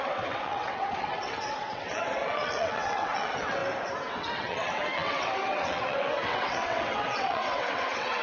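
Basketball being dribbled on a hardwood court during live play, with repeated sharp bounces in a reverberant gym and voices throughout.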